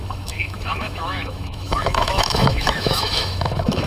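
A sheepshead being handled and unhooked: a quick cluster of sharp clicks and scrapes about two seconds in, over a steady low rumble of wind on the microphone.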